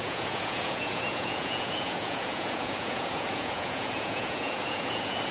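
Steady forest ambience: an even noise haze with a thin, high, steady insect drone and two faint rising calls, one about half a second in and one near the end.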